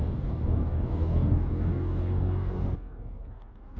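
Wind rushing over the microphone with the low drone of a Honda NC 750X motorcycle riding at road speed. About three seconds in it cuts abruptly to a much quieter low rumble.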